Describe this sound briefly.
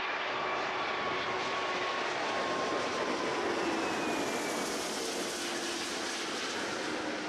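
Jet aircraft passing close by on the runway or overhead.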